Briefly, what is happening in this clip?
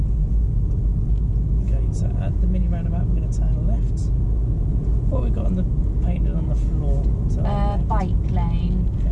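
Steady low rumble of road and engine noise inside a moving car's cabin, with indistinct voices talking now and then over it.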